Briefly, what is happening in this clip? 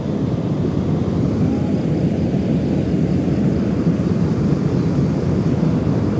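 Steady low rush of water flowing through the dam channel, an even noise with no breaks.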